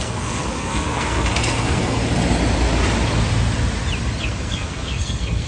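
Street traffic: a car passing that swells and fades over a few seconds. About three and a half seconds in, a bird gives a quick run of six or so short, falling chirps.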